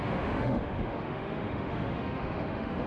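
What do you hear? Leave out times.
Whitewater rapids of a steep creek rushing loudly and steadily, heard close up.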